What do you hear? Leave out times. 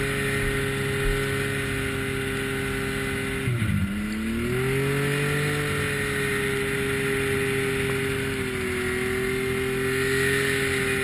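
Snowmobile engine running steadily at speed through deep powder.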